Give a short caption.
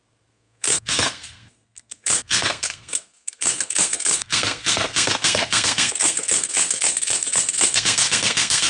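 Sig Sauer MPX .177 semi-automatic pellet rifle, running on high-pressure air, firing a long string of shots.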